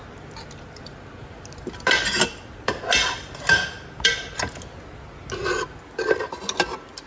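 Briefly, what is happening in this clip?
A serving spoon clinking and scraping against a glass bowl of stew as it is stirred and served.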